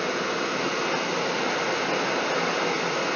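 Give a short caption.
Electric leaf blower switched on and quickly spinning up to a steady rush of air with faint whining tones, blasting air into a forge fire to bring it up to heat.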